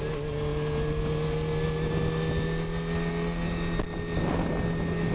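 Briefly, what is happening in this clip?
Honda CBR400RR's inline-four engine pulling under acceleration.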